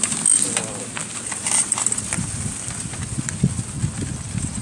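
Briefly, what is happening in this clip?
Bicycle clicking and rattling as it is mounted and pedalled off over rough ground.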